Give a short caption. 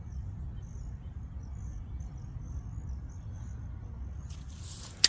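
Steady low outdoor rumble with faint, repeated high chirps.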